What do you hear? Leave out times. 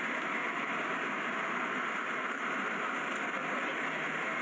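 Steady airliner cabin noise: an even, unbroken hiss with no change in level.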